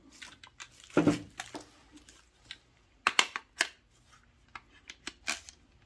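Handling noises from a Milwaukee M18 FTR cordless trimmer, its motor not running: scattered clicks, knocks and short scrapes of its plastic housing and base as it is turned over and the base is worked on. The loudest knocks come about one and a half seconds in, around three and a half seconds in, and near the end.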